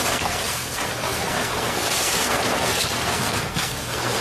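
Rustling of a down comforter's crinkly fabric shell as it is handled and spread over a bed, a continuous swishing that swells around the middle.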